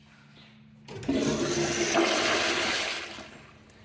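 Zurn flushometer valve flushing a commercial toilet: a loud rush of water starts about a second in, runs for about two seconds and dies away near the end.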